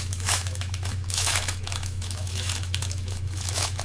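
Foil wrapper of a trading-card pack crinkling and tearing as hands peel it open, in a run of short rustles, over a steady low hum.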